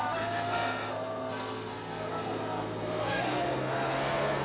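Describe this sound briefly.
Tractor engine running steadily.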